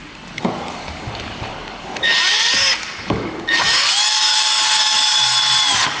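Milwaukee cordless screwdriver driving screws into a plastic battery casing. A short burst of motor whine comes about two seconds in, then a longer steady run of about two and a half seconds; each rises in pitch as the motor spins up. A couple of light knocks fall between the runs.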